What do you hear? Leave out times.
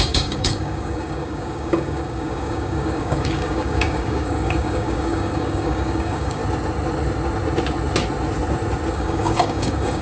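Steady hum of a running electric cooktop's cooling fan.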